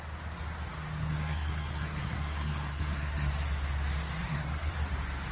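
Steady low mechanical rumble of a running vehicle engine, a little louder from about half a second in.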